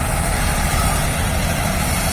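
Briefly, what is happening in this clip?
John Deere 5310 tractor's diesel engine running steadily, driving a mounted Dashmesh combine harvester as it works through lodged paddy.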